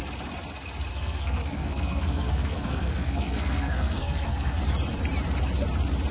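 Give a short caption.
Steady low rumble of wind buffeting the microphone, unsteady in strength, with no distinct paddle strokes or engine note standing out.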